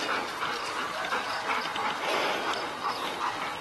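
Outdoor ambience full of short, irregular animal calls, many brief chirp-like notes repeating throughout.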